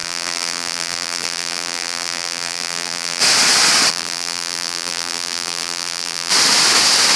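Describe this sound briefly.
Horsetail waterfall up close: a loud, steady rush of white water falling onto rocks and into the pool below.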